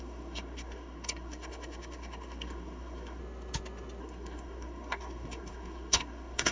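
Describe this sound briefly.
Scattered small clicks, taps and scrapes of a metal-cased USB oscilloscope being taken apart by hand.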